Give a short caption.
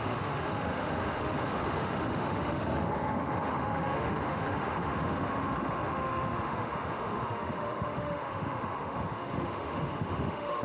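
Electric dirt bike's motor whining as it rides, the whine rising and falling in pitch with speed over steady tyre and wind noise.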